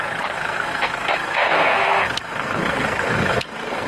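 Off-road vehicle engine running, with a brief hissing stretch in the middle and two sharp knocks, one about halfway through and a louder one near the end.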